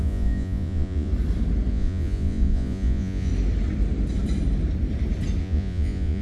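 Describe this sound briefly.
Freight cars of a CSX manifest train rolling past with a steady low rumble.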